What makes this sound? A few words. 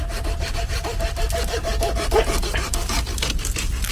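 scraping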